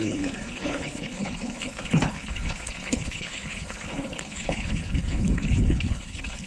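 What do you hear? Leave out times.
Hot frying oil bubbling steadily in a large cauldron after deep-frying chicken pieces, with a metal skimmer clicking against the pot a few times as the last pieces are scooped out.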